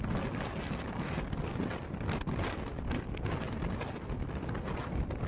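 Wind rushing over the microphone of a Yamaha R15 sports bike at road speed, a steady rough roar with the motorcycle running underneath.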